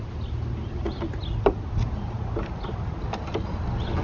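A few light clicks and knocks as hands work at the wooden console's record-player panel and knobs, the sharpest about one and a half seconds in, over a steady low rumble.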